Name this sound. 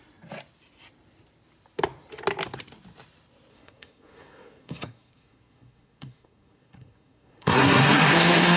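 blender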